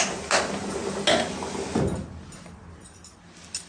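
A few short, sharp bursts from a perfume bottle being handled and sprayed, the sharpest about half a second in, then quiet handling.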